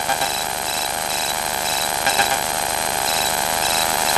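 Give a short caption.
Steady electrical buzz and hum in a light aircraft's cockpit audio feed, with faint repeating ticks of interference and a few faint brief noises.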